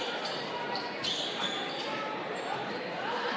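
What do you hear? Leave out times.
Basketball being dribbled on a hardwood gym floor, with shouting and chatter from players and spectators echoing in a large gymnasium.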